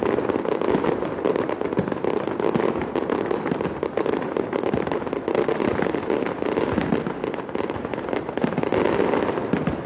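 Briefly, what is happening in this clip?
Fireworks display: a dense, continuous barrage of aerial shell bursts and crackle that starts abruptly.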